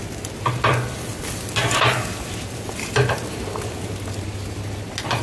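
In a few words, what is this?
barbecue tongs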